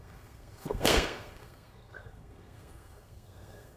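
Edel 54-degree V-grind wedge striking a golf ball: one sharp crack about a second in.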